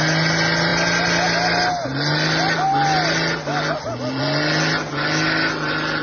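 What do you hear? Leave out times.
Lifted Toyota Land Cruiser 4x4 doing a burnout: the engine is held at high revs, its pitch stepping up and down as the spinning rear tyres grip and slip.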